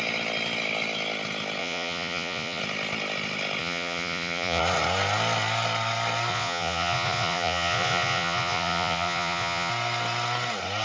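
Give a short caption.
Stihl MS 382 two-stroke chainsaw cutting through a tree trunk. The engine bogs and revs back up as the chain bites.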